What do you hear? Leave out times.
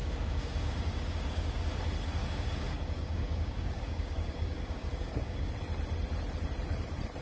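Heavy ship machinery on a moored bulk cement barge and its tug running steadily: a loud low drone with a faint steady whine above it.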